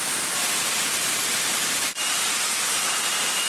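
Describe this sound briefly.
Sawmill log-breakdown line saws cutting through a log.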